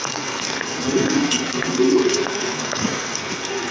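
Footsteps on a conifer forest floor, with dry twigs and needles crackling underfoot in irregular sharp clicks.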